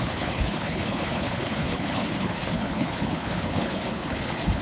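Steady rush of water pouring through a dam spillway, an even roar with no let-up. Two brief low thumps, about half a second in and near the end.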